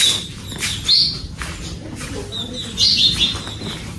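Small birds chirping in short bright bursts: near the start, about a second in, and again about three seconds in.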